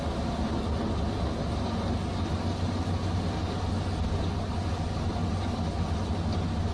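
Snowplow truck's engine running steadily under load as its front plow blade pushes through a roadside snowbank, a continuous low rumble with a rushing noise over it.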